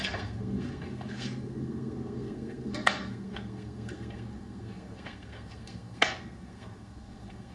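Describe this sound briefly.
A handful of sharp, separate metallic clinks and knocks as hand tools work on the car's front crash bar mount, over a steady low hum.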